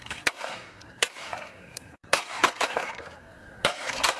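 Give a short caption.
Plastic toy cash register being smashed again and again on concrete pavement.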